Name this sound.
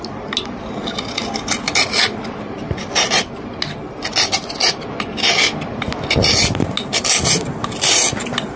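knife scraping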